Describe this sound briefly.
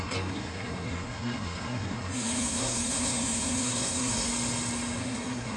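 Metal lathe running with a wheel hub spinning in the chuck, a steady hum throughout.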